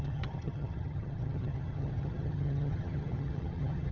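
A steady, low engine idle rumble, with a few light clicks in the first second.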